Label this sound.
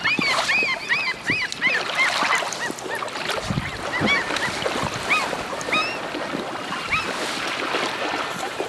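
birds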